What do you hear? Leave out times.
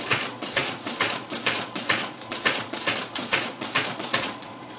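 Martin Yale automatic paper folder starting up and running through a stack of paper, with a loud, rapid, even clatter as the sheets feed and fold.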